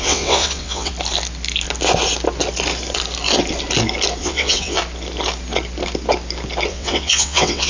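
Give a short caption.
Crunching and chewing of crispy fried chicken wings and a dill pickle slice: irregular crisp bites.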